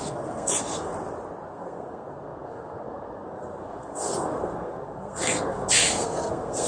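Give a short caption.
Footsteps crunching on frost-covered grass.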